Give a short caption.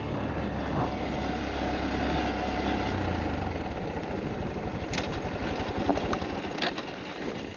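Honda Monkey 125's air-cooled single-cylinder four-stroke engine running as the bike is ridden.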